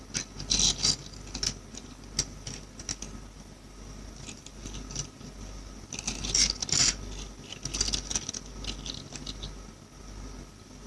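Tomica die-cast Nissan GT-R R35 toy cars being turned and slid on a shelf by hand: faint clicks and scrapes of the small models' wheels and bodies and of fingers on them. The clicks bunch up about half a second in and again around the middle.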